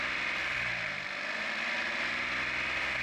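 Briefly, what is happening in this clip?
The Citroen C1's small three-cylinder petrol engine runs at a raised idle with its throttle wedged open while carb cleaner is sprayed into the throttle body.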